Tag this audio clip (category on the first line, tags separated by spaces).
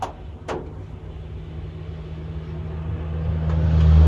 Soundscapes > Urban
belgium car car-interior car-roof cars-passing dripping drips drops falling field-recording iphone-13-mini metal metallic rain raindrops raining rooftop steel traffic water